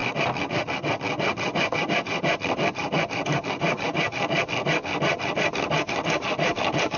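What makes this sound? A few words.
hand saw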